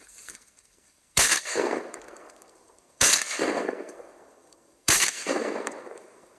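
Shotgun fired three times, about two seconds apart, each shot followed by a long echo fading away.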